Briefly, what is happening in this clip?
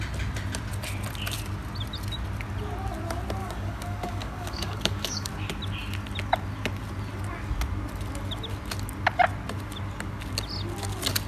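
Hen and her few-days-old chicks in a cardboard box: scattered soft peeps from the chicks and a few low clucks from the hen, with occasional short taps, over a steady low hum.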